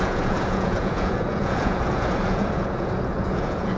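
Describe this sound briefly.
Wind rushing through the open cabin of a moving Jeep and buffeting the microphone, over a steady low drone of engine and tyres.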